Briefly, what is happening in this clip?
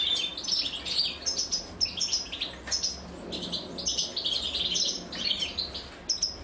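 European goldfinches, a female and her brood, chirping: fast runs of high, thin chirps that come again and again with short breaks.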